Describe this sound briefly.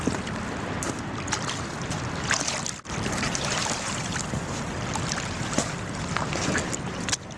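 Steady wash of water at a stony shore, with scattered sharp clicks and crunches of stones and gravel shifting underfoot and under a wooden beam being moved.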